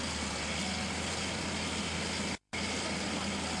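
John Deere tractor's diesel engine running hard and steady under load as it drags a tractor-pulling sled. The sound cuts out completely for a split second about two-thirds of the way through.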